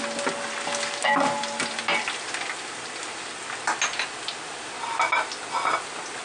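Chopped garlic, curry leaves, cumin and mustard seeds sizzling in hot oil in a metal pot as a tempering (phodni), the garlic frying until crisp and reddish. A wooden spatula stirs, giving a few short taps and scrapes against the pot.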